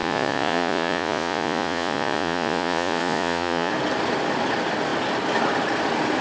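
Semi truck's diesel engine running as the tractor-trailer moves slowly, heard as a steady, even noise with no break.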